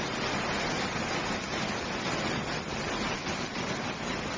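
Loud, steady rushing of a muddy flash-flood torrent, a river in spate tearing past.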